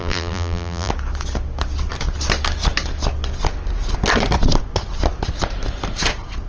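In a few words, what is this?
playing cards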